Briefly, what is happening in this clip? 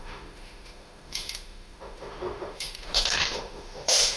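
Small metal parts of an Aspire Neeko rebuildable tank atomizer and ceramic-tipped tweezers handled and set down on a wooden desk.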